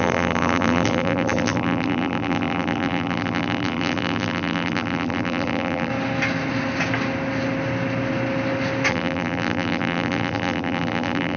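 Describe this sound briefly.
Marvel 81A12PC vertical automatic band saw running under power, a steady mechanical hum.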